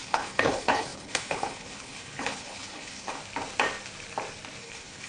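Spatula scraping and knocking irregularly against a metal kadai while stirring diced onions and curry leaves, over a light sizzle of frying in coconut oil: the onions being sautéed until soft.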